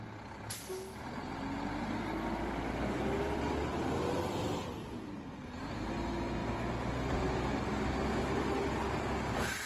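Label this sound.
garbage truck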